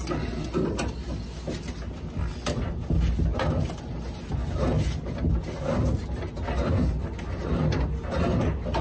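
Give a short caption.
Scattered clicks, taps and scraping of a gloved hand working at overhead heating-pipe fittings, loosening an old automatic air vent, over a low steady hum.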